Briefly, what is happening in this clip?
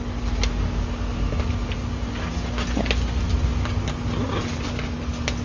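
A steady low mechanical hum over a rumble.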